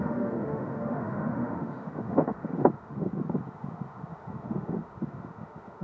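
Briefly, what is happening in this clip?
An Avro Vulcan bomber's four Rolls-Royce Olympus turbojets as it flies past.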